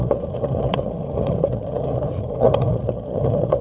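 Bicycle rolling along a paved path: a steady rumble of tyres and wind, with scattered sharp clicks and rattles from the bike over the pavement, the loudest about a second in, and again near the three-quarter mark and the end.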